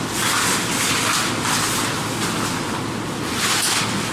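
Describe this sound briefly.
Fabric motorcycle cover rustling as it is dragged off the motorcycle, in several short bursts.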